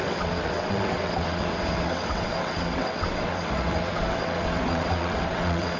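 Large Komatsu crawler bulldozer working: its diesel engine running under load and its steel tracks grinding as the blade pushes a heap of earth and rock. A thin steady high whine sits over the rumble.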